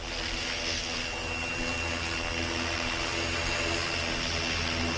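Flywing FW450 electric RC helicopter in flight, its motor and rotor giving a steady high whine over a rotor hum.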